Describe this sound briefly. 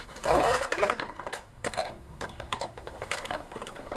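Gloved hands handling hard plastic action-figure parts and their packaging.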